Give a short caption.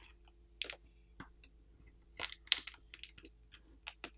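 Plastic pry tool working under a smartphone battery, with scattered faint clicks and crackles as the battery is lifted off its alcohol-softened adhesive. A few sharper clicks stand out.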